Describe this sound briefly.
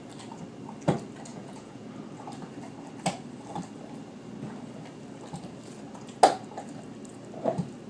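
Dog gnawing a raw beef rib bone: irregular chewing with sharp cracks and clicks of teeth on bone.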